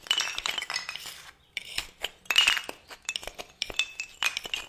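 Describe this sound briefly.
A small metal pry lever chipping and levering old parquet wood blocks up from bitumen adhesive on a concrete floor: irregular clusters of sharp metallic clinks and taps.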